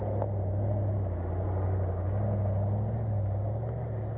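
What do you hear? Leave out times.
Off-road SUV engine running steadily as the vehicle drives past on a snowy track, growing louder as it comes close and fading as it drives away.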